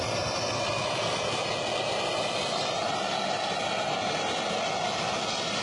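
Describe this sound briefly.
MiG-23BN's Tumansky R-29B-300 turbojet running on the ground during an engine test run: a loud, steady jet noise with a low hum and a thin high whine.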